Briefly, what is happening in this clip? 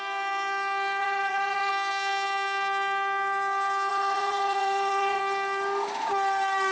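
Electric locomotive's horn held in one long continuous blast as the train approaches and passes.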